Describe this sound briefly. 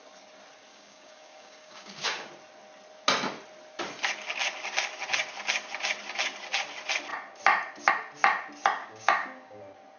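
Kitchen knife cutting boiled potatoes on a wooden cutting board.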